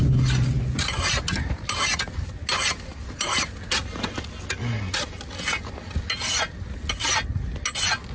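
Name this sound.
footsteps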